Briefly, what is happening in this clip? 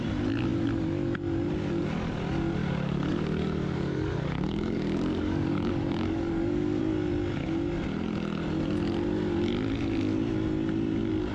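A vehicle engine running under way, its revs rising and falling continuously as it is driven.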